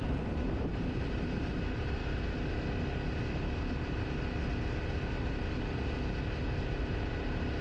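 Motorcycle engine running steadily while riding along, with wind noise rushing over the handlebar-mounted camera's microphone.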